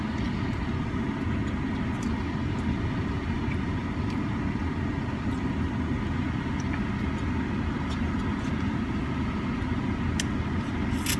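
Steady low hum of a car's engine idling, heard from inside the cabin, with a brief sharp click near the end.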